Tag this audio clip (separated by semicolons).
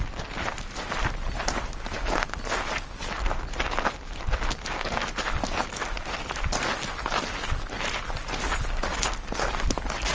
walk; gravel; people; path; steps; stones; walking